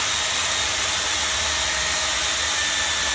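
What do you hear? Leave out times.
Makita UC4051A electric chainsaw (14.5-amp motor, 16-inch bar) ripping a log along the grain, running at a steady whine.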